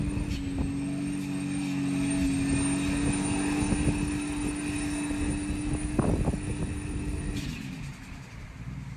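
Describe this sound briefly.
Ford BA Falcon XR6 Turbo's turbocharged straight-six held at high revs in a burnout, running loud and steady with the pitch creeping slowly upward.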